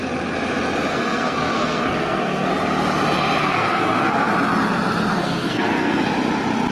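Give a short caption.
Twin-engine wide-body jet airliner at takeoff thrust on its takeoff roll and climb: a steady jet engine noise with a whine that swells and shifts in pitch a couple of times.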